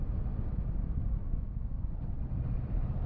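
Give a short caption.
Kawasaki Versys 650 parallel-twin motorcycle engine running steadily while riding, mixed with heavy wind rush over the helmet-mounted microphone.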